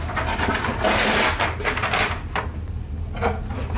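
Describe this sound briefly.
Cardboard shipping box being opened and handled: an irregular string of scrapes, knocks and crinkly rustles as the flaps are pulled back and hands reach into the packing.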